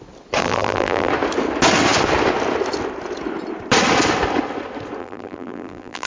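Two sharp shotgun shots about two seconds apart, fired at game birds. Under them is a loud rushing noise that sets in suddenly just before the first shot and fades near the end.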